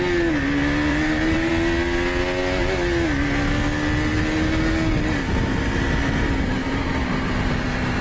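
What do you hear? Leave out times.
KTM RC 200's single-cylinder engine accelerating up through the gears.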